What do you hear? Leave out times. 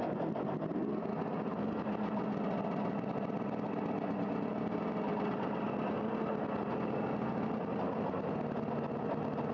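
Vintage two-stroke snowmobile engines, a John Deere 300 and a Yamaha BR 250, running steadily at low speed and idle.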